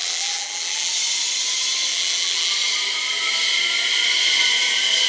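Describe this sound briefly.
JR West 227 series electric multiple unit accelerating away.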